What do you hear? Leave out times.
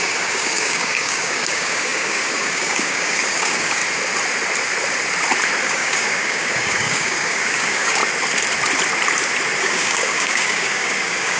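Creek water flowing steadily over a shallow, stony bed, with scattered small clicks and splashes.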